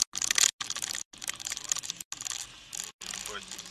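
Dashcam audio from inside a moving car: loud, crackly clattering noise with clicks, cut by several brief dropouts, and a short voice near the end.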